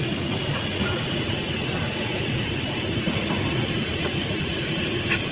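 Steady hum and hiss of a busy car workshop, with a couple of faint clicks near the end as hands work on the steering rack.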